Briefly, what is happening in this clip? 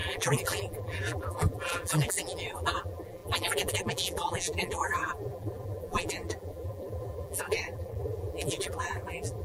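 Close-miked mouth sounds: soft lip smacks and wet tongue clicks, scattered and irregular, mixed with faint whispering.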